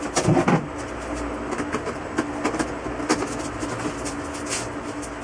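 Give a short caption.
Plastic front frame of an LG LCD TV being handled and fitted onto the panel.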